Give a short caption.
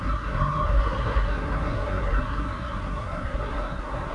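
Wind rushing over the microphone of a paraglider in flight.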